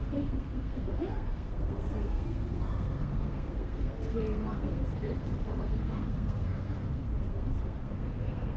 Cathédrale Saint-Maurice dAngers, Angers, France - (597) Stairs to the Cathedral
Stairs to the Cathedral (atmo) with bells at the end of the recording.
ORTF recording with Sony D100
sound posted by Katarzyna Trzeciak